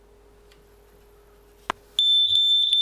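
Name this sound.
smoke alarm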